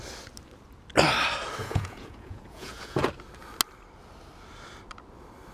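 A pike splashes into lake water as it is lowered over the side of a boat for release. There is a longer splash about a second in, a shorter one near the middle, and a single sharp knock about three and a half seconds in.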